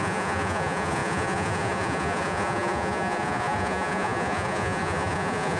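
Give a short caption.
Steady distant road traffic noise from the town below, an even hum and hiss without changes.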